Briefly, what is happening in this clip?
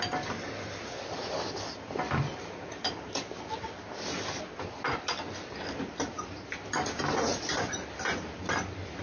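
Forks and spoons clinking against ceramic bowls while Maggi instant noodles are slurped and chewed.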